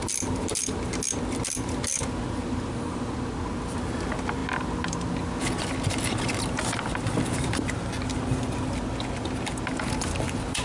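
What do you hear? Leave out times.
Socket ratchet clicking on its back strokes while tightening fuel rail bolts.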